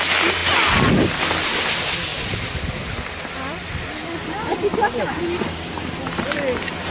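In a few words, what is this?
skis on snow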